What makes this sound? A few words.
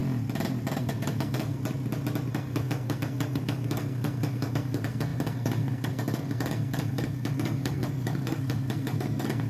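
motorcycle engine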